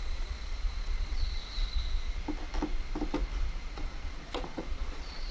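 A steel knife pressed down through a slab of set peanut-jaggery candy, its blade knocking on the wooden board in a handful of sharp clicks, mostly in the second half. Under it runs a steady low rumble and a faint high-pitched whine.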